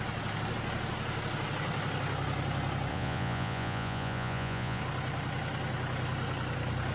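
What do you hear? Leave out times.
John Deere tractor's diesel engine running steadily as the tractor drives along a muddy, rutted track.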